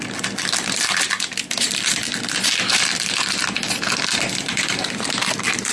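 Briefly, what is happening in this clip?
The foil wrapper of a Yu-Gi-Oh! Gold Series booster pack being torn open and crinkled by hand, a continuous crackling with a few sharper, louder crinkles.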